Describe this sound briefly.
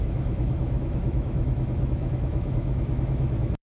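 Steady low rumble of a car driving on a wet road, heard from inside the cabin: engine and tyre noise.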